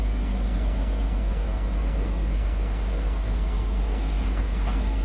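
Marsh buggy excavator's diesel engine running at a steady working rumble as the long-reach boom moves, with a brief knock near the end.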